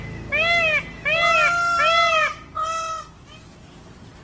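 Peacock calling: a quick run of about five loud, short calls, each rising and then falling in pitch, the middle ones overlapping. The calls stop a little over three seconds in.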